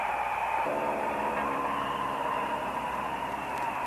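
Steady drone of an aircraft engine over a bed of hiss, a low hum swelling in about a second in and easing off after the middle.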